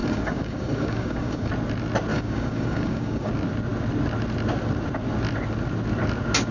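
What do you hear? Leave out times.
Diesel railcar running steadily along the track, heard from the driver's cab: a constant low rumble of engine and wheels on rail.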